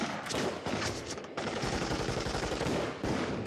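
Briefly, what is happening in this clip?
Automatic gunfire in rapid repeated bursts from submachine guns and rifles in a staged firefight.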